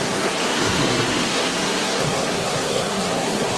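Heavy rain pouring down, a loud, steady hiss.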